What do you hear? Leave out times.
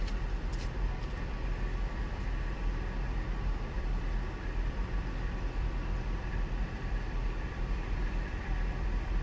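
Car engine idling while parked, heard from inside the cabin as a steady low rumble with a faint constant hum.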